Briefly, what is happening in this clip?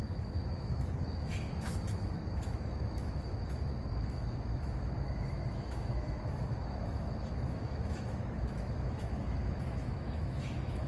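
Outdoor ambience of a steady low rumble.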